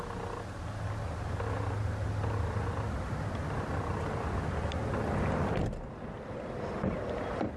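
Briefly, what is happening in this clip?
Chevrolet Silverado 2500HD pickup engine idling steadily.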